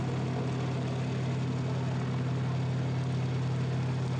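PZL-Świdnik Mi-2 helicopter in flight overhead, its twin turboshaft engines and main rotor making a loud, steady drone.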